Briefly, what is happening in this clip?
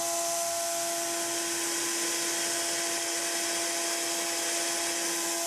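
V120D02 micro RC helicopter's electric motor and drive-train gears running at a steady speed on the bench: a constant high whine with gear noise and hiss.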